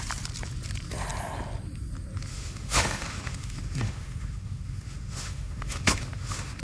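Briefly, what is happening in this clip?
Handling of a wire-mesh snake trap in grass: scattered clicks and knocks of the wire cage with rustling and footsteps.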